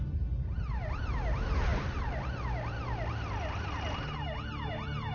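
Police siren wailing up and down about twice a second, starting about half a second in.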